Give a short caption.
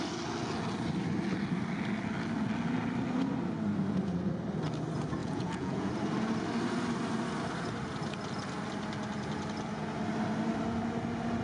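UAZ-469 engine working hard through deep snow, its pitch rising and falling as the throttle is worked, over a steady rushing noise.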